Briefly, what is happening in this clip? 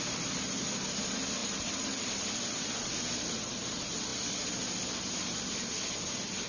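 Concrete block-making machine running: a steady electric-motor hum.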